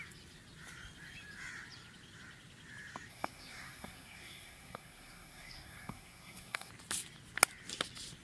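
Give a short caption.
Birds calling throughout.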